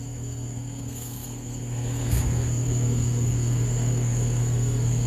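Crickets trilling steadily at a high pitch over a steady low hum, with a faint tap about two seconds in.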